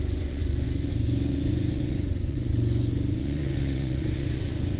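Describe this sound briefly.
ATV engine running under way on a dirt trail, its pitch rising and falling with the throttle.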